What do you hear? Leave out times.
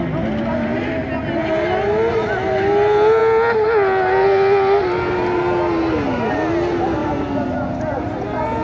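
Kart cross buggies racing on a dirt track, several engines heard at once, revving up and down through the corners.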